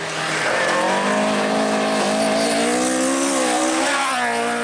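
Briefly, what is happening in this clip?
Rally cars going through a gravel stage one after another, each engine revving hard and dropping through gear changes as it passes.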